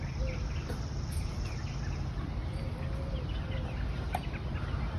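Chickens clucking faintly: a handful of short, low hen calls, a couple of them drawn out, spread through a quiet outdoor background.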